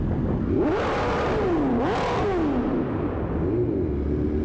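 Motorcycle engines inside a car park, one revving up and falling back about three times in the middle, then settling into a steadier hum near the end.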